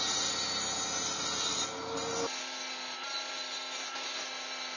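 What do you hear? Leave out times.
Power woodworking tools running in turn: a table saw with its blade under a wooden table top, cutting plywood and pine boards through several passes.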